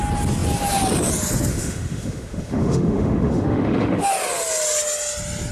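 F-35 fighter's F135 turbofan passing overhead: jet noise with a high whine that falls in pitch as it goes by, about half a second in and again, after an abrupt change, about four seconds in, fading toward the end. Wind rumbles on the microphone in the first part.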